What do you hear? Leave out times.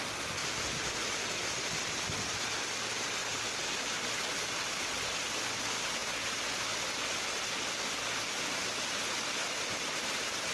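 A steady stream of water falling and splashing into a pool: a constant rushing noise.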